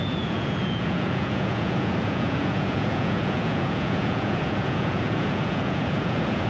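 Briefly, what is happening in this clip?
Agnikul's electric motor-driven semi-cryogenic rocket engine firing on a test stand: a steady, even rushing roar that holds its level throughout.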